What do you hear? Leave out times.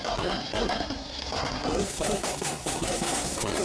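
Fireworks going off in an irregular run of sharp bangs and crackles.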